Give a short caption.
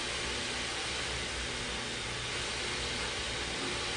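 Steady hiss, with a few faint, scattered clicks from a Siberian chipmunk gnawing an almond.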